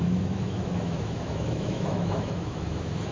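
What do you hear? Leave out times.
Motorcycles crossing a steel truss bridge at low speed, their engines running with a steady low drone that swells a little now and then.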